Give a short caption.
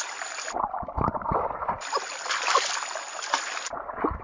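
Stream water.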